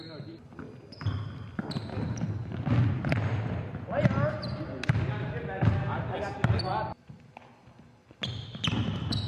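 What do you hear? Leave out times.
Basketballs bouncing on a hardwood gym floor, many sharp knocks at an uneven pace, with short high sneaker squeaks and indistinct voices ringing in the large gym.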